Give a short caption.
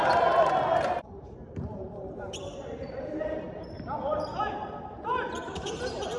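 A basketball bouncing on a hardwood court in a large, echoing gym, mixed with players' and bench voices calling out.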